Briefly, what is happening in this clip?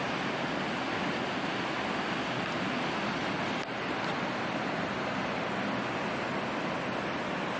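River water rushing over shallow rapids.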